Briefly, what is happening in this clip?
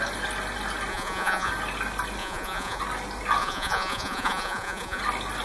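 A thin stream of water poured into a glass bowl, splashing steadily as the bowl fills.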